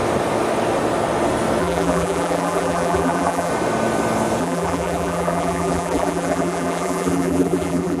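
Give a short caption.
Steady drone of a ferry's engines and deck machinery.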